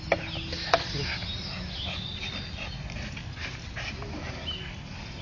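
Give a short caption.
Staffordshire bull terrier making occasional short whines and yelps.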